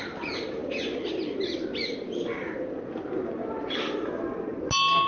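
Birds chirping. About four and a half seconds in, a hanging brass temple bell is struck once and rings on with several clear, steady tones.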